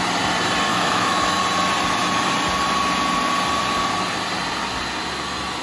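Food processor motor running steadily, blending chopped vegetables and olive oil into a paste: a steady whir with a thin whine over it, easing off a little near the end.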